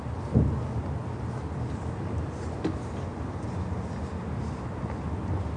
The pedestrian bridge beside the River Kennet, Reading, UK - bikes and walkers sounding the bridge
There is a wooden bridge crossing a small tributary that feeds into the River Kennet. The bridge and the path beside the water are pedestrianised but as this area's not far from the IDR, you can hear the rumble of traffic from the ring road. However, you can also hear the waterfowl on the river, and the different bicycles, shoes and voices of the folk who use the bridge. Recorded of an evening when it was quite sunny and convivial in town, using the onboard mics on Edirol R-09. I love the variety of different bicycle sounds and shoes, and the way the bridge booms whenever anyone rides over it and the mix of accents and voices in our town.